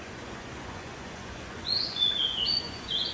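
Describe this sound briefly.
A songbird singing two phrases of five or six clear, upslurred whistled notes.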